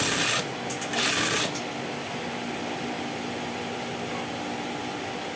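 Industrial sewing machine stitching in two short runs: about a second of sewing, a brief pause, then another half-second run. After that it stops.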